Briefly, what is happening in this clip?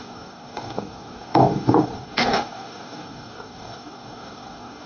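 Garlic soup boiling steadily in a stainless steel pot while slices of bread are laid in and moved about with a wooden spoon.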